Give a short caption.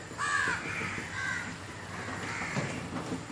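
Crows cawing on and off, each harsh call falling in pitch, with a few faint taps.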